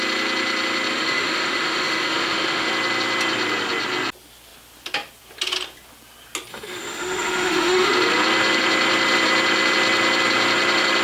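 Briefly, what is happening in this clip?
Vertical milling machine's spindle and motor running steadily with a drill bit feeding into an aluminium part.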